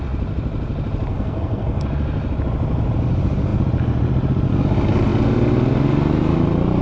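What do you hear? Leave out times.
Suzuki DR-Z400SM's single-cylinder four-stroke engine pulling away and accelerating, its pitch climbing steadily.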